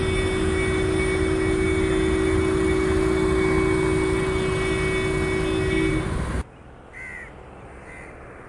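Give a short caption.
Outdoor road ambience.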